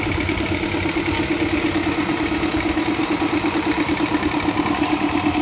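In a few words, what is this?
motor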